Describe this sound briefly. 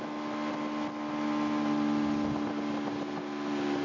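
Motorboat engine running at a steady speed while towing, a constant hum of several tones, with wind on the microphone and water rushing in the wake.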